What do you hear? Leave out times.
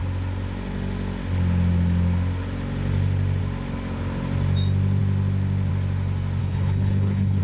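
Nissan 240SX's swapped-in RB25 turbocharged straight-six running at low revs while the car is driven slowly down trailer ramps.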